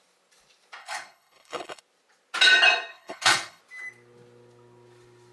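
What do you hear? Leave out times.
Microwave oven reheating a cup of coffee: a knock.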